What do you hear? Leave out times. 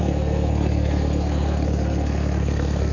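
Old truck's engine running at a steady low drone while the truck wades through water up to its cab roof.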